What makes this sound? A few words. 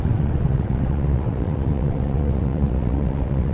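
traffic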